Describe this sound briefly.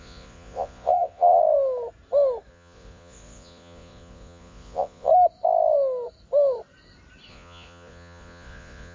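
Spotted dove cooing.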